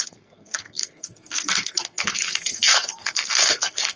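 Foil trading-card pack wrappers crinkling and crackling as hands handle packs and cards, in a string of irregular rustles that starts about one and a half seconds in.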